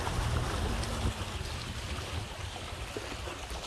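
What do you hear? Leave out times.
Floodwater rushing and flowing across the ground, heard through wind buffeting the microphone.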